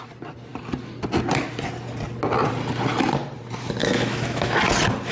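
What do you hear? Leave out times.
A cardboard shipping box being opened and unpacked by hand: irregular scraping, tearing and rustling of cardboard and packaging, over a steady low hum.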